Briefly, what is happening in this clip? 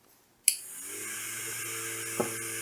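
A relay clicks shut and a small 6 V DC motor driving a plastic fan propeller spins up with a rising whine.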